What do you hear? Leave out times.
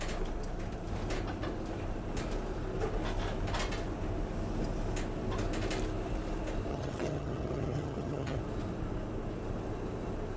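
Car engine running with road noise, heard inside the cabin as the car drives up and slows to a stop, with a few scattered clicks and knocks.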